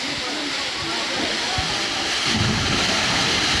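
Waterfall rushing, a steady wash of falling water that grows louder and heavier about two and a half seconds in.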